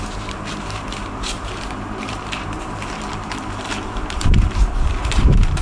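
Scissors cutting through a plastic mailer bag: faint snips and rustles of the plastic, then two dull thumps about a second apart near the end as the bag is handled against the floor.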